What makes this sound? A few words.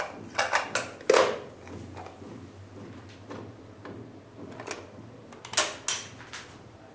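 toy projector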